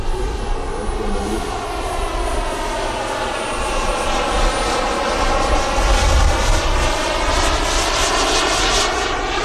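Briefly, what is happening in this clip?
Small turbine jet engine of a radio-controlled F-16 model flying overhead, a steady jet noise whose tone sweeps up and down as it passes.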